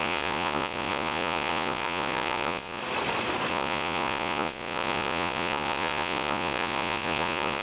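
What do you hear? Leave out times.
Two-head twist-off (ROPP) capping machine for aluminium caps running.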